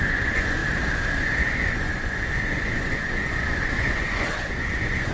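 Yamaha FZS V3 motorcycle cruising steadily at about 60 km/h: heavy wind rumble on the microphone, with a steady high hum over it.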